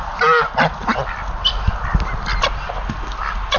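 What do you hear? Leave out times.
A flock of domestic geese and ducks feeding, with scattered short honks and quacks.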